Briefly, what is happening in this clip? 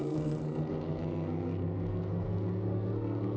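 Mazda Miata race car's four-cylinder engine heard from inside the cabin under racing load, its note climbing and dropping back several times as it revs through the gears and slows for corners.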